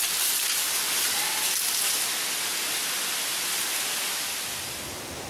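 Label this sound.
noise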